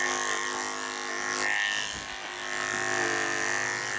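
Electric dog-grooming clippers running with a steady buzz as they clip a small dog's coat.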